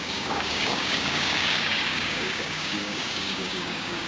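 Steady hiss of car tyres on a wet, slushy street, swelling about a second in and easing off toward the end.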